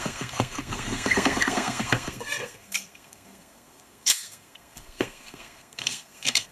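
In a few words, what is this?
noodle machine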